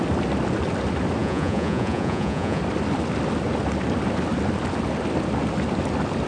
Soundscapes > Nature
Ambiance Hot Spring Furnas Caldeiras Loop Stereo 04
Hot Spring - Close/Medium Recording - Loop Recorded at Furnas (Caldeiras), São Miguel. Gear: Sony PCM D100.